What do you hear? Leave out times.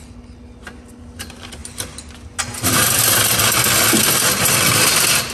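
Scattered light clicks and knocks.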